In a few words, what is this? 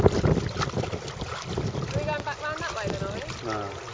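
wind and water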